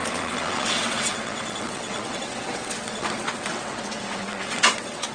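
Inside a 2002 Blue Bird CS transit bus under way: its Cummins ISC diesel and Allison B400R automatic transmission run with a steady low drone, under scattered rattles and clicks from the body and fittings. A sharp knock sounds about four and a half seconds in, as the drone falls away.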